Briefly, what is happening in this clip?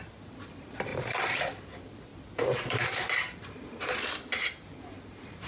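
A plastic measuring scoop and an opened tin of powdered infant formula being handled.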